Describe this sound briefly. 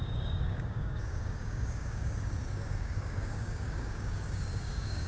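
Steady outdoor background noise: a constant low rumble under an even hiss, with no distinct events.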